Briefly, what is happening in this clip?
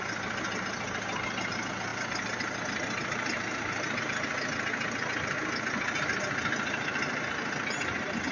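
SAME farm tractor's diesel engine idling steadily.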